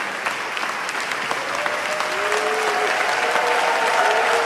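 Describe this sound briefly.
Audience applauding steadily.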